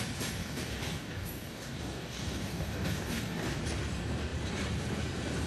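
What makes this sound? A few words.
freight train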